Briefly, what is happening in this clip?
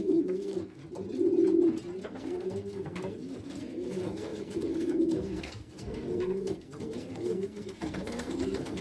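Racing pigeons cooing, several birds' coos rising and falling one after another without a break: the courtship cooing of newly paired birds.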